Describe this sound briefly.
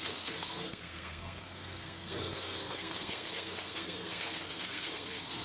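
CNC lathe turning a metal bar.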